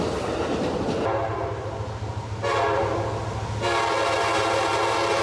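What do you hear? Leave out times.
Diesel freight locomotives passing, in a string of short clips that cut abruptly from one to the next.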